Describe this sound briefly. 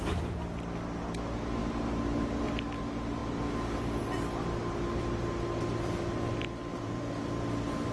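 Running noise inside a JR 205 series 1000-subseries electric train: the hum of its DC traction motors (field-added excitation control) over wheel-on-rail noise.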